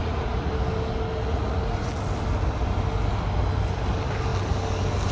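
Airbus A321neo taxiing on its jet engines at low power: a steady rushing noise with a faint constant tone.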